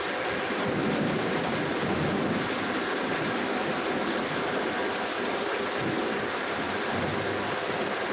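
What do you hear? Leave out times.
Steady hiss of a high-pressure water spray hosing down a pickup truck's body, the water drumming and splashing on the metal.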